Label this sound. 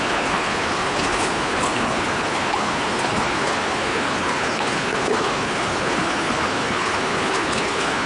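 river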